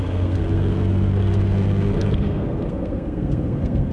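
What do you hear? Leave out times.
Truck driving, heard from inside the cab: a steady engine hum with road noise.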